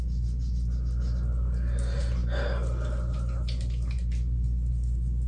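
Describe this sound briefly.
A steady low hum.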